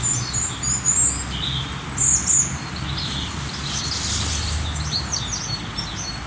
Chill with some birdsong, or use it in a video?